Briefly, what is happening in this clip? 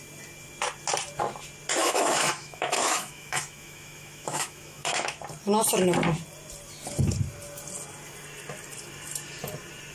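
Scattered short clinks and knocks of a utensil and hand against a glass bowl of sliced tomatoes and chopped green pepper as the salad is put together.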